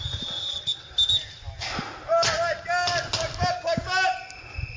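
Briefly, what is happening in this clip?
Indistinct shouted voices of several people, calls that rise and fall in pitch, between loud bursts of noise.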